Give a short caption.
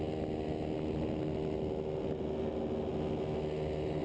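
Top 80 paramotor's two-stroke engine and propeller running at a steady cruise throttle in flight, an even, unchanging engine tone.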